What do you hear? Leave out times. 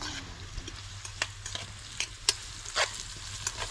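Sliced vegetables sizzling in a frying pan over a wood fire, a steady frying hiss with scattered sharp clicks and clinks against the pan.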